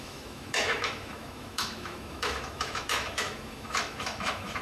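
A quick, irregular run of about a dozen sharp clicks and taps, like hard plastic parts being handled. The first, about a second in, is the loudest.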